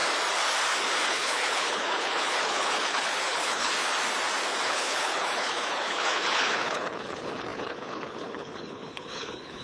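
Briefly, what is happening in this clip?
Strong wind rushing over the microphone of a skydiver's helmet camera in freefall.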